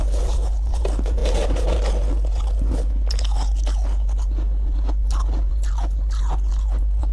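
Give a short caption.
Powdery freezer frost being bitten and chewed, with many quick crunches, over a steady low hum.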